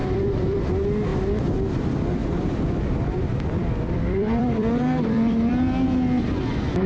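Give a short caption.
A Ski-Doo snowmobile's two-stroke engine, heard close up from the sled, revving up and down over and over as the throttle is worked through the snow.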